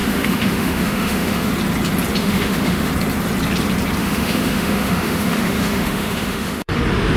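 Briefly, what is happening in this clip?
Light rain and dripping water, scattered little ticks of drops over a steady low hum.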